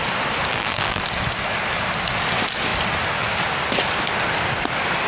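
Steady rushing of water from the flooded brook, with scattered snaps and crackles of twigs and bark in the leaf litter, the sharpest about three and a half seconds in.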